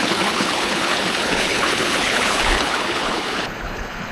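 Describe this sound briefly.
Small mountain stream running over rocks, a steady rush of water.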